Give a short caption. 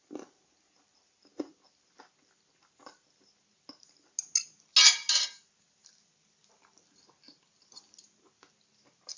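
Close-miked chewing and biting of spicy stir-fried chicken (dak galbi), with many short wet mouth clicks.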